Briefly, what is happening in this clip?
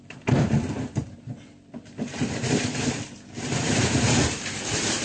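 Guinea pig rustling and munching in hay right by the microphone.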